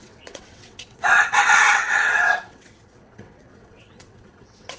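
A rooster crows once, loud, lasting about a second and a half, starting about a second in. A few light clicks and taps come before and after it.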